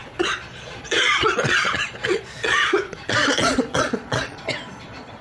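A person coughing in a fit of about half a dozen harsh coughs.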